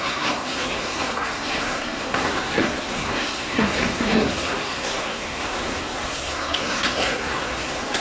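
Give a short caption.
Handling noise of a metal fan blade being fitted onto a fan's motor shaft and its hub nut screwed on by hand: scattered light clicks and taps.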